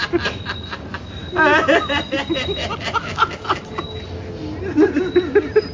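People laughing and chuckling together in short rhythmic bouts: a quick run of ha-ha pulses at the start, a louder laugh with swooping pitch about one and a half seconds in, and another bout of chuckling near the end.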